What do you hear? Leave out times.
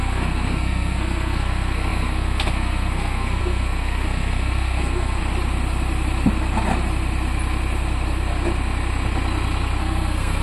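Eicher 551 tractor's diesel engine running steadily while it drives a backhoe attachment digging soil and concrete slabs, with a few short knocks scattered through.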